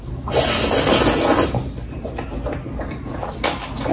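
Close-up mouth sounds of someone slurping instant ramen noodles: a long noisy slurp about half a second in, then soft wet chewing clicks, a sharp click near the end and another slurp.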